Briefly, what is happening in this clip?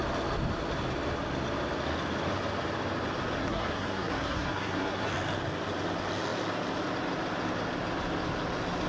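Engines of a 1977 Gleaner M2 combine and an Allis-Chalmers tractor running under heavy load as the tractor pulls the stuck combine out of the mud.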